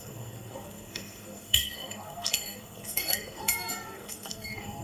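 Metal fork clinking and scraping against a ceramic plate: about four sharp clinks, the loudest a little under two seconds in. Faint mouth sounds of eating noodles come in between.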